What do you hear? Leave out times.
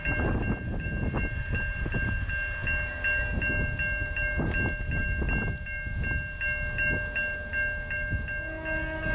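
Level crossing warning bell ringing steadily while the gates lower, with gusty wind on the microphone.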